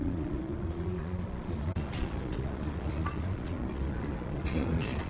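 Open buffet kitchen: a steady hum and hiss from the cooking station, with dishes and utensils clinking from about two seconds in.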